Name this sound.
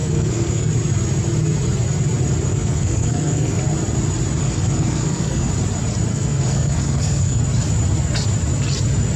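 ambient noise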